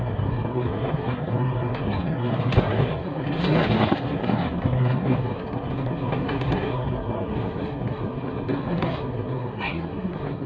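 Inside a moving bus: steady low engine drone with clattering rattles from the body and fittings as it drives, the rattling busiest about three and a half seconds in.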